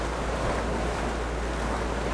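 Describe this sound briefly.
Sea water washing along the hull of a small sailboat under way, with wind buffeting the microphone: a steady, even rush of noise.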